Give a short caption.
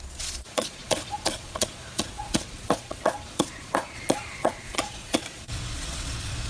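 Wooden pestle pounding in a clay mortar.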